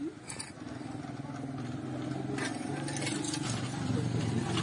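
Motorbike approaching, its engine running steadily and getting louder as it nears.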